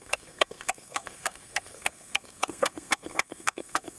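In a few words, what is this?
chewing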